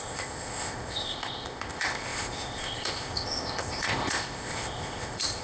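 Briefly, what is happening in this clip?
Ratchet spanner clicking in short, irregular runs with sharp metal clinks, as self-locking nuts are run onto and tightened on the bolts that hold the half shaft and brake disc on a rear hub.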